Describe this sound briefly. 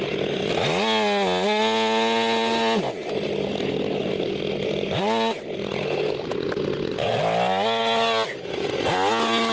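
Stihl two-stroke chainsaw cutting into a tree trunk for a felling notch and bore cut.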